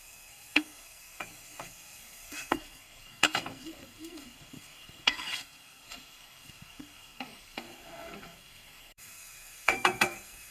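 Chopped greens sizzling in a hot non-stick frying pan while being stirred, with sharp scrapes and knocks of the wooden spatula and metal serving tray against the pan every second or two, and a quick cluster of knocks near the end.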